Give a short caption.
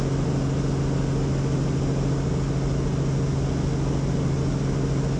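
Helicopter in flight: steady, loud drone of engine and rotors with a strong, unchanging low hum.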